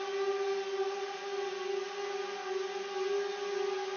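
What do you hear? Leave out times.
Small quadcopter drone in flight, its motors and propellers giving a steady high whine.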